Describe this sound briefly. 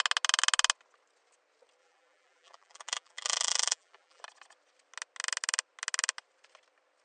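Quick, rough scraping strokes of a hand tool working over the wooden chair frame, in bursts of several strokes with short pauses.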